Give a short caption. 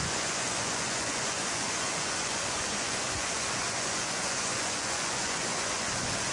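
Heavy rain pouring down in a steady, unbroken hiss.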